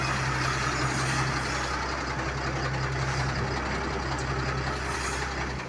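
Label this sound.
diesel engine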